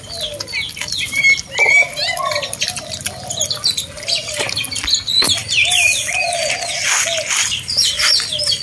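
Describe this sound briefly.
Puppies eating, with many quick sharp clicks and crunches from the feeding, while birds call over and over in the background.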